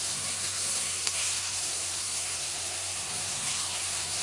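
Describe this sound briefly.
Kubota B2420 compact tractor's diesel engine running steadily while its rotary cane-leaf shredder chops through sugarcane trash. Over the engine there is a constant hiss, with a few sharp ticks.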